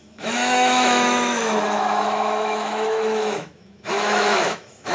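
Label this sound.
hand blender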